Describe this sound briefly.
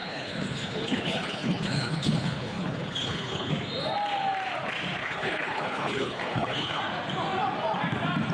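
Live game sound in a large gym: many voices of spectators and players talking and shouting, echoing in the hall, with a basketball bouncing on the hardwood court.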